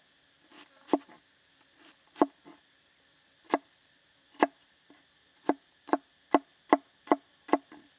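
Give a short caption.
Cleaver chopping an onion on a wooden cutting board.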